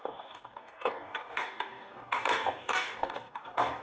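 A string of irregular sharp clicks and clacks, louder in the second half, from a screwdriver working the screws out of the hard plastic control box of a Jack F4 sewing machine.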